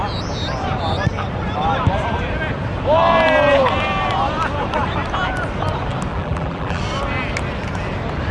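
A football kicked hard once, a sharp single thud about a second in, followed around three seconds in by a loud, high shout of players cheering a goal, over a steady outdoor rumble and scattered voices.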